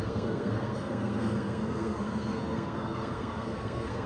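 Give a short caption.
Montgomery elevator running with the cab in travel: a steady low hum and rumble.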